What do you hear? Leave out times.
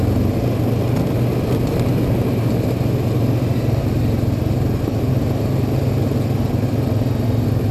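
Honda Rancher 420 ATV's single-cylinder engine running steadily at cruising speed along a gravel trail.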